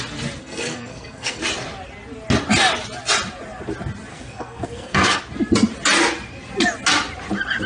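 Metal snow shovel blade scraping over snow-covered pavement in several short strokes.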